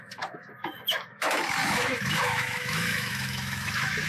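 A small single-cylinder motorcycle engine, a Bajaj Boxer, starts about one and a half seconds in after a few clicks. It catches suddenly and runs on steadily as the bike pulls away.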